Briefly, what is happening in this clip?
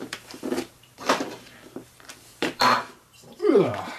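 Metal parts knocking on a steel workbench.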